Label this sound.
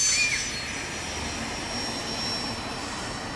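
jet engine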